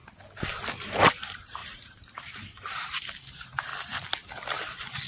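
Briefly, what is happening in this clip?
Rice-field ambience.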